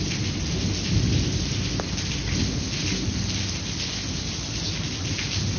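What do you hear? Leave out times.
Steady rain falling with thunder rumbling low beneath it.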